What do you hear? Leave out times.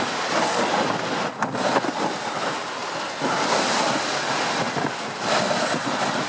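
MTT-136 tracked robotic vehicle travelling over a snowy trail: a steady rushing noise from its tracks on the snow, with wind on the microphone.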